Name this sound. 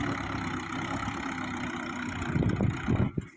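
tractor engine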